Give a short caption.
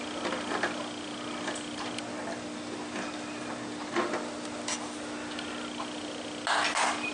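Scattered small clicks and taps of small pliers and fingers working at a wall clock's hands.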